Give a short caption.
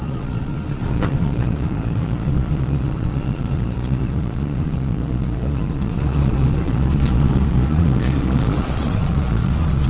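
Inside a moving city bus: engine running under steady road and tyre noise.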